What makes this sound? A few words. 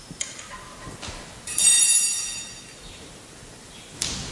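knocking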